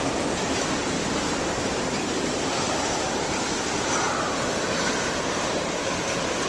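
A long freight train of oil tank cars rolling past, a steady rumble and hiss of steel wheels on the rails.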